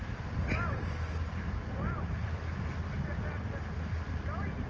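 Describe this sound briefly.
Motorboat running at speed across open water: a steady low engine rumble mixed with rushing water and wind noise.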